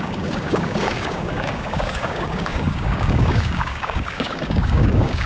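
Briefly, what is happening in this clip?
Paddle strokes and water sloshing against a fishing kayak on choppy sea, with wind rumbling on the microphone in uneven gusts.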